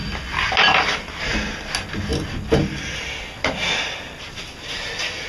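Clanks and knocks of metal and wood being handled: a few separate strikes, the sharpest about half a second in, with a short low rumble at the start.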